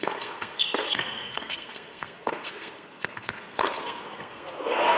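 Tennis ball struck by rackets in a rally: a handful of sharp hits about a second or more apart, with a short squeak about a second in. Crowd applause swells up from about five seconds in as the point ends.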